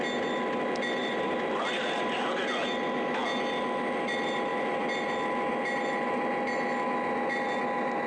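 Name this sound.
model train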